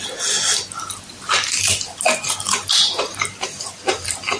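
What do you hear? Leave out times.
Close-miked eating of mutton biryani and curry by hand: a steady run of irregular wet chewing, lip smacks and biting clicks. Crisp crunches of raw cucumber slices are mixed in.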